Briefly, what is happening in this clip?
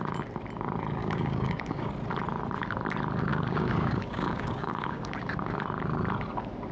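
A British Shorthair cat eating from a ceramic bowl: repeated chewing and crunching, with a steady low purr underneath.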